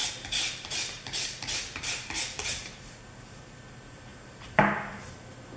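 Quick scratchy strokes, about three a second, of a Master Airscrew 9x5 propeller being hand-sanded on its heavy side to take off a little material and balance it; the strokes stop about two and a half seconds in. Near the end comes a single sharp knock with a short ring.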